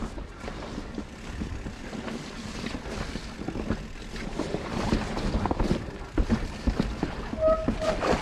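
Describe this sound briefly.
Mountain bike being ridden over a rough trail: tyre noise with the bike rattling and knocking over bumps.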